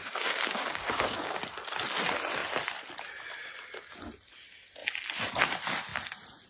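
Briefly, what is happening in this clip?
Footsteps crunching through dry fallen leaves and pushing through dry brush and twigs.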